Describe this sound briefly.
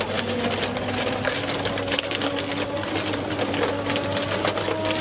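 Spinning ice-cream freezer drum with a steady hum, while a scraper rasps against its frozen surface in rapid, dense strokes.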